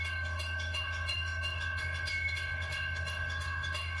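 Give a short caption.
Railroad grade crossing warning bell ringing in a fast, even run of dings, over a steady low rumble.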